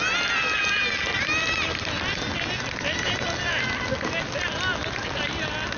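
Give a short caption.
Players shouting to each other during play.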